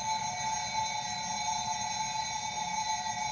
Concert at Der Kanal, Weisestr. - Der Kanal, Das Weekend zur Transmediale: Baignoire
Engineering sound memory manipulator and dear neighbour of DER KANAL, Baignoire, performs live from in to the outside making us look like dreaming sheep, so much did it astonish to travel in sonic spheres like these.
Deutschland, European Union, 29 January 2011